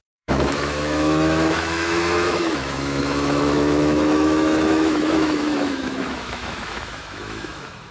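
Motorcycle engine running hard at speed under the rider, with wind rushing over the microphone. Its pitch drops sharply once about two and a half seconds in, then holds steady and slowly sinks as the sound fades out near the end.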